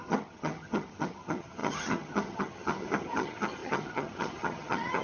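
Steam tank locomotive chuffing as it pulls the train away, its exhaust beats steady and quickening from about three to four a second. A brief high squeal near the end.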